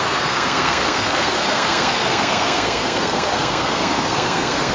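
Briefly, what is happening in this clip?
Mountain creek rushing over rocks, a steady wash of water noise.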